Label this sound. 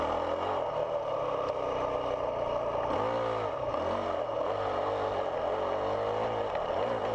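dirt bike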